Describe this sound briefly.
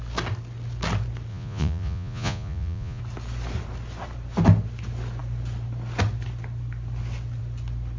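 Gloved hands working sponges in a basin of foamy cleaning solution make a series of wet squelches and pats.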